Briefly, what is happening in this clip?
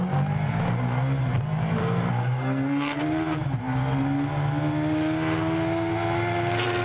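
Sportbike engine heard from the rider's seat, accelerating hard through the gears.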